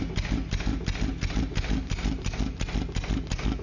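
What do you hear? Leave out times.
International Harvester Model M 1½ hp hit-and-miss stationary engine running, a fast, even clatter of clicks and knocks with every turn of its flywheels.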